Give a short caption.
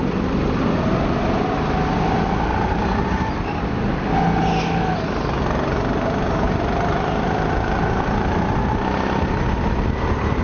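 Rental go-kart heard from the driver's seat while lapping: its motor rising and falling in pitch as it speeds up and slows through the corners, over a constant low rumble of wind and tyre noise.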